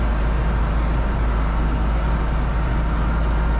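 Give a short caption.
UTB U650 tractor's four-cylinder diesel engine running steadily at constant speed, a loud, even drone with a deep rumble.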